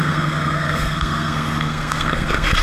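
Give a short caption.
First-generation Chevrolet Camaro's engine idling steadily.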